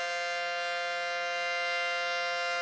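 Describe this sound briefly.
ACA Banshee 115-C electromechanical siren sounding its steady Alert signal in a routine monthly test, holding one unbroken, unwavering pitch.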